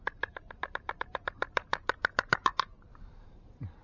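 Small metal tuna tin rapped rapidly and repeatedly, about nine sharp metallic clicks a second for nearly three seconds, to knock the tuna out of the upturned can.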